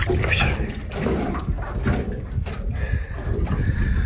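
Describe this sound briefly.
Water sloshing and dripping, with irregular short splashes over a low rumble.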